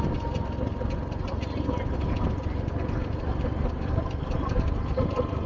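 Outdoor roadside ambience: a steady low rumble with faint scattered clicks.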